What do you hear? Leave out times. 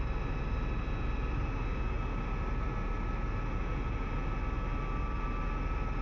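Helicopter in flight heard from inside the cabin: steady engine and rotor noise with a thin high whine that wavers slightly in pitch.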